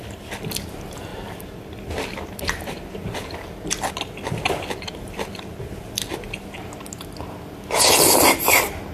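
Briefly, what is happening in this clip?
A person eating noodles with chopsticks, close to the microphone.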